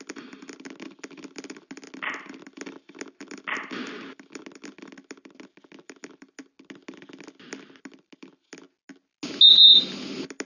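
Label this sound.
whistle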